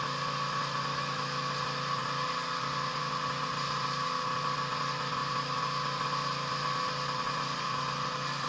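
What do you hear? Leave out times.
Pressure washer running steadily on a driveway clean: a constant engine hum with a hiss of spray over it, unchanging throughout.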